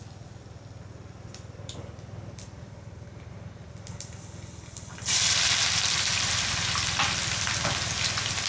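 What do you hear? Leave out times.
Peanuts frying in hot oil in a kadhai, crackling and popping unevenly as they are stirred with a metal spoon.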